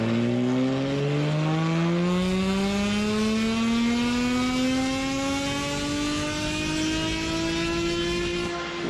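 Lotus Exige Cup 430's supercharged 3.5-litre V6, through its stock titanium exhaust, on a dyno pull under full load. The engine note climbs steadily for about nine seconds and levels off near the top of the rev range. It falls away as the throttle is lifted near the end.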